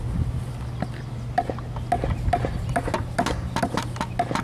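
Hammer blows on a rink board bracket, driving it down into the ground: a fast series of sharp knocks, about three a second, starting about half a second in.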